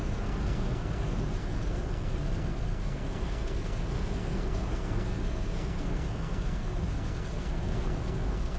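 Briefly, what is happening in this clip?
A Suzuki Eeco's 1.2-litre engine running while the van is driven, with steady road rumble. The engine tone shifts a little in pitch now and then but no sharp rev changes stand out.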